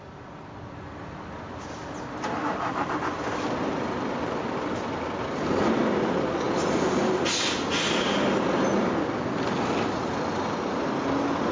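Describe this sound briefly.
Shacman heavy tractor unit with a Weichai WP13 diesel engine pulling away.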